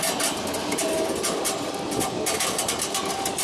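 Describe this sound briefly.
Metal grill parts being handled and fitted: irregular clanks, knocks and rattles.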